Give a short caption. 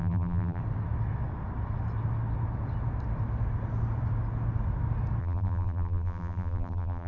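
Steady low rumble of road traffic that does not rise or fall, with no distinct events.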